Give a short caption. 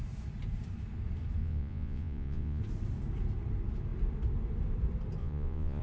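Road and tyre noise inside a Tesla Model 3's cabin, growing steadily louder as the car pulls away from a stop and gathers speed.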